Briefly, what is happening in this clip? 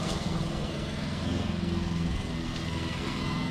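A motor running steadily, a low hum whose pitch wavers slightly, with a faint thin whine above it.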